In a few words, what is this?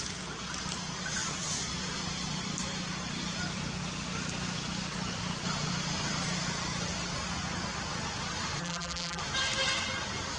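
vehicle engine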